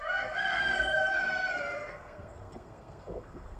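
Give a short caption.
Rooster crowing over and over.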